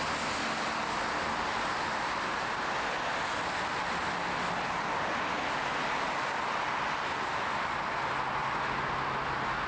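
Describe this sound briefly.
Jet airliner's engines running loud and steady, a dense roar with a faint whine that glides slowly down in pitch as the aircraft passes.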